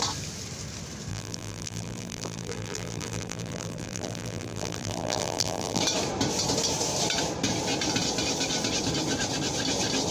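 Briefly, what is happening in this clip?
Metal ladle scraping and clanking against an iron wok while fried rice sizzles and is stir-fried and tossed.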